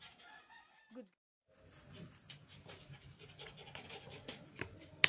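A small dog panting faintly, with scattered light taps and clicks, the sharpest one near the end. About a second and a half in the sound drops out briefly and comes back with a faint steady hiss.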